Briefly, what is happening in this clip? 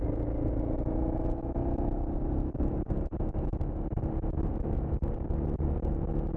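Aprilia Shiver motorcycle's V-twin engine running steadily while riding, heard from the handlebars with heavy wind noise on the microphone.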